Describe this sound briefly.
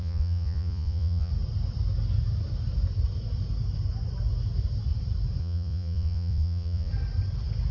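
Steady high-pitched drone of insects, over a constant low rumble and a few faint clicks.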